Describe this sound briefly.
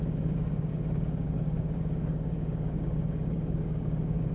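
Steady low mechanical hum.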